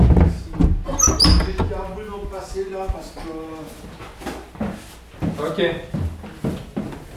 Lausanne, Parc Mon Repos - Büro visarte
Visarte canton vaud, Waadt, Parc mon Repos unter Bundesgericht in Lausanne